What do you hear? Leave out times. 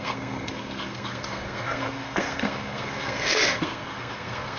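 Pomeranian dam and young puppies moving about on towels: faint scuffling and small clicks.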